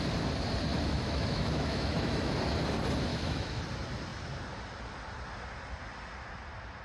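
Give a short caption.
A train passing by.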